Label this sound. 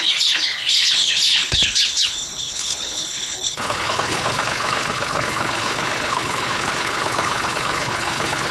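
rooster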